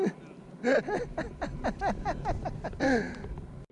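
A man laughing in a run of short bursts that fall in pitch, over a low wind rumble on the microphone; the sound breaks off suddenly near the end.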